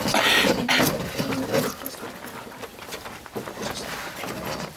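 Metal-legged plastic school chairs being set down and shifted on a wooden stage floor: a couple of loud scrapes and knocks in the first two seconds, then quieter.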